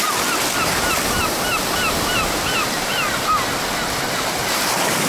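Steady wash of bay waves with wind. Over it a bird calls a quick run of about a dozen short notes, roughly three a second, which stop a little over halfway through.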